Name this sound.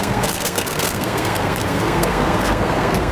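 blowtorch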